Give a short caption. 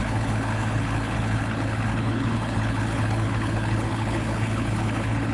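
JCB 210S Series II backhoe loader's four-cylinder Perkins diesel running steadily while the backhoe digs, with a few faint knocks at times.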